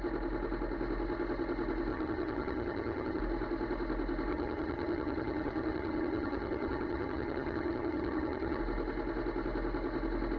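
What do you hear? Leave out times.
Motorcycle engine idling steadily and evenly.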